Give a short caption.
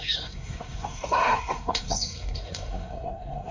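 Yard birds and chickens calling and chirping.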